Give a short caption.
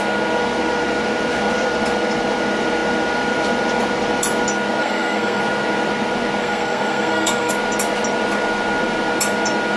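3 mm stainless steel wire rope under tension in a hydraulic press, with a steady machine hum and a few sharp ticks as strands give.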